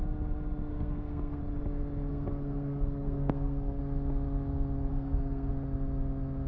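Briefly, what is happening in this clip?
2024 Triumph Street Triple RS 765 cc inline-triple running through a Zard titanium exhaust at road speed, its note easing gradually lower as the bike slows from about 70 to 60 mph, over a heavy rumble of wind on the microphone.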